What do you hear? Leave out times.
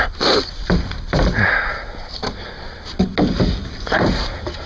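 Light handling noise.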